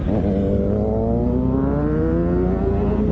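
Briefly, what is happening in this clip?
Sport motorcycle engines revving and running through the gears, the pitch climbing and dropping again and again.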